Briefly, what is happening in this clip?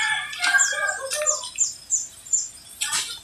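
Roosters crowing and chickens clucking.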